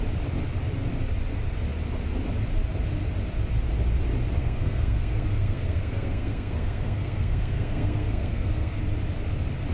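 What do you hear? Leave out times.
Volvo B9TL double-decker bus running: a steady low rumble of its diesel engine mixed with road noise.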